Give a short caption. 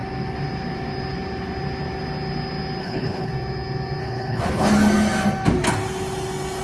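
2003 Okuma ES-L10 CNC turning center running through a program: a steady machine hum with two held tones.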